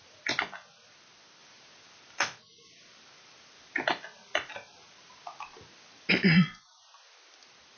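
Computer mouse clicks: about six short, separate clicks spaced a second or two apart, the loudest and fullest about six seconds in.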